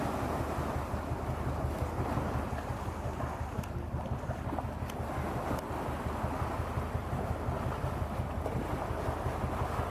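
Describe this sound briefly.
Shallow surf washing and splashing around the feet, with wind on the microphone, over a steady low, evenly pulsing throb like an idling boat engine.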